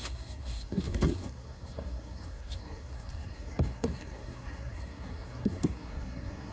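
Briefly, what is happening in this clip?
A few sharp clicks and knocks of tools being handled while fetching pliers.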